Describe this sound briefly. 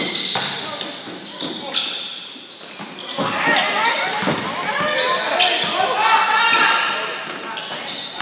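Basketball game in a large gym: a ball being dribbled on the hardwood floor under a steady wash of voices from spectators and players, echoing in the hall.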